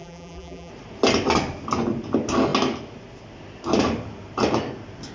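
Solid brass gas-burner crown handled and fitted onto its burner base on a stainless steel hob: short metal knocks and scrapes, a cluster of them starting about half a second in and a few more near the end.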